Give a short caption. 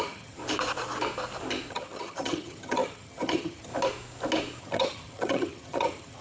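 Wooden gear pendulum clock ticking.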